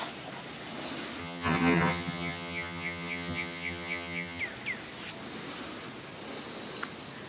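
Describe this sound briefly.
Insects chirping in a steady, high-pitched, fast-pulsing chorus, with faint scuffs of a dog rolling and rubbing on artificial turf.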